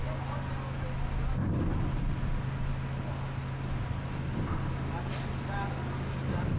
Soundscapes > Other
250827 100222-2 PH Loading a ferryboat
Loading a ferryboat, then leaving. I made this recording in the harbour of Calapan city (Oriental Mindoro, Philippines), from the deck of a ferryboat. One can hear the vehicles (cars, motorcycles and trucks) loading the ship while people are talking and sometimes shouting on the pier. When finished, the gate of the ship are activated (at #15:18) and closed. Recorded in August 2025 with a Zoom H5studio (built-in XY microphones). Fade in/out applied in Audacity.
squeak, field-recording, bang, boom, port, squeaking, engine, ferry, trucks, ship, Philippines, harbour, Calapan-city, load, boat, noisy, voices, machine, pier, loading, ferryboat, motorcycles, heavy, vehicles, machinery, loud, atmosphere, noise, cars